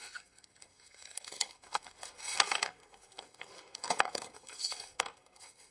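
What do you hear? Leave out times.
Coloring paper cut-outs by hand: irregular scratchy strokes of a coloring tool on paper.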